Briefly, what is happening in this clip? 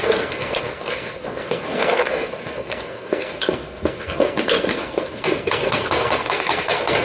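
Paintball markers firing: scattered strings of sharp pops.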